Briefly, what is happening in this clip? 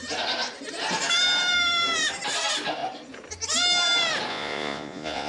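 Nigerian Dwarf goat kids bleating.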